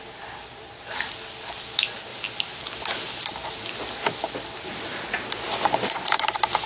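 Small sharp clicks and scratchy rustles from a baby moving on a bed sheet as she rolls over onto her tummy, scattered at first and coming thick and fast near the end.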